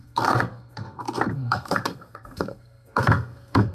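Plastic sport-stacking cups clattering in quick, irregular clicks as a cup pyramid is brought down into stacks on the stacking mat. Two loud knocks come near the end.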